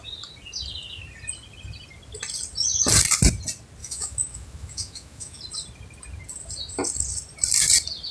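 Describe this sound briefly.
Small birds chirping now and then, with scattered sharp knocks and rustles as kittens scramble over and under an upturned plastic lid in dry straw.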